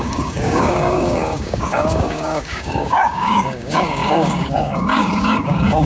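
Miniature schnauzer puppy growling and yapping in play while tugging on a stick, with a loud short yap about three seconds in.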